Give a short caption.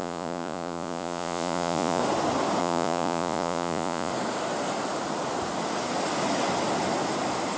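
Sea surf.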